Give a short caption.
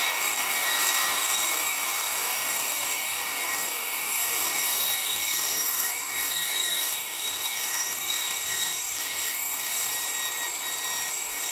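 Vertical bandsaw running and cutting through a wooden board in two long cuts, a steady machine whine over the rasp of the blade in the wood.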